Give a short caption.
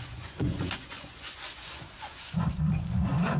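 A few knocks and handling noises.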